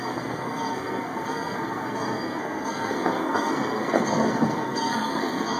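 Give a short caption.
1964 ALCO C424 diesel locomotive approaching at low speed, its V16 engine running louder as it draws near.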